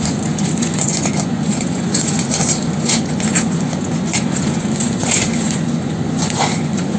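A knife cutting along a pike to take off a fillet: scattered faint clicks and scrapes over a steady low hum.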